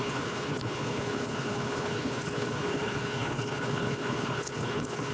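Steady mechanical hum with a held tone, joined now and then by faint short ticks.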